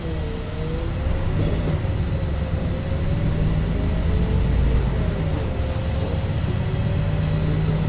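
LiAZ-5292.22 city bus heard from inside the cabin while driving: a steady low engine and road rumble under a wavering whine. A few brief hisses come near the middle and end.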